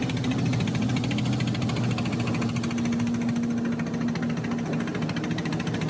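Boat engine running steadily under way, a loud, fast, even buzz with a low hum.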